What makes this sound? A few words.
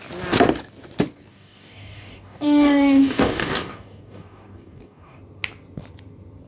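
packaging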